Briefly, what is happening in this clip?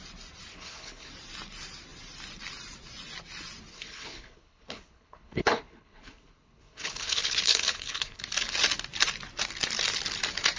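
Thin clear plastic sheets crinkling and rustling as they are handled and pressed flat under a clothes iron to fuse the layers.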